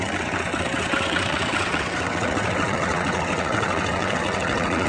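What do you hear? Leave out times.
Tractor diesel engine (a 480-model tractor) running steadily with a rapid low chugging beat while hitched to a soil-loaded trolley in loose sand.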